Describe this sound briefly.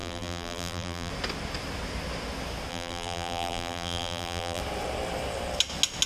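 Steady street traffic rumble.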